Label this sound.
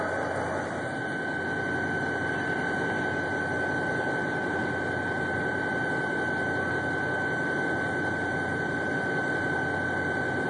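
locomotive engine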